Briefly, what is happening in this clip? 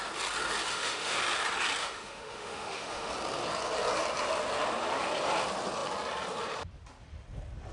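Skateboard wheels rolling over rough asphalt with a steady, grinding hiss.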